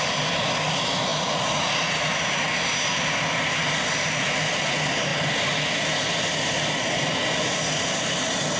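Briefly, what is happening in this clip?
Airbus A320-family airliner's turbofan engines running as the jet taxis close by: a steady whine with several held high tones over a low rumble.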